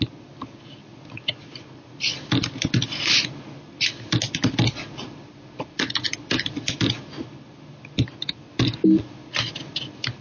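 Typing on a computer keyboard: quick runs of key clicks in several short bursts, with pauses between them.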